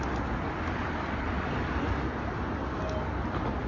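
Steady road traffic noise from a busy street, an even, continuous hum.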